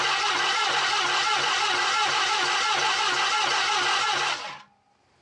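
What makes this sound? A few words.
diesel engine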